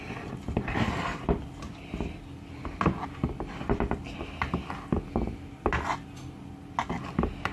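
A kitchen knife clicking and scraping as it works cake batter, with scattered light taps. The sharpest click comes about a second in.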